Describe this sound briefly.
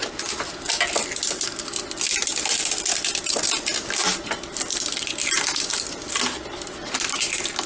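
Clear plastic protective film crinkling and tearing as it is handled and peeled off the glass face of a CRT.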